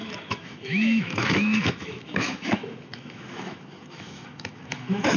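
A plastic-wrapped cardboard parcel being handled: crinkling, scraping and light knocks, with two short squeaks about half a second in.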